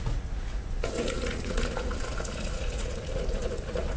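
Hot, freshly boiled sugar syrup pouring in a thin stream from a saucepan into a plastic mixer bowl: a faint, steady trickling hiss that starts about a second in.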